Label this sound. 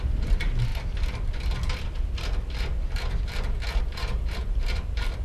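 ratchet wrench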